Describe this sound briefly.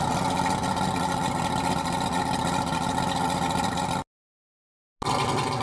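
Twin Yamaha 200 hp Saltwater Series two-stroke V6 outboards running out of the water on hose flushing attachments.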